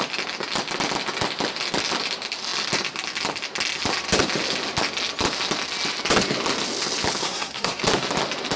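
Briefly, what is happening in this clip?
Fireworks going off: a dense, unbroken crackle of many small bangs.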